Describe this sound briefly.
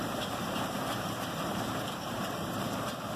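A combine running steadily while cutting dry soybeans: its engine and header and threshing machinery give a constant hum under a rattling hiss of crop passing through.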